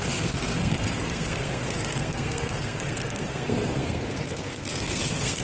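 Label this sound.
plastic sheeting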